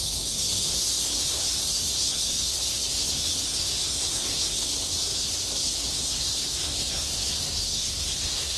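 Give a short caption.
A steady, high-pitched chorus of summer insects, continuous and unbroken.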